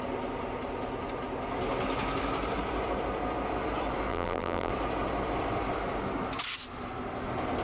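EMD GP38 diesel-electric locomotive, with its 16-cylinder two-stroke diesel, running as it pulls slowly ahead from a stop. The engine grows louder about two seconds in as it takes load. A brief hiss cuts in about six and a half seconds in.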